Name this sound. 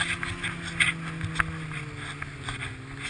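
snowmobile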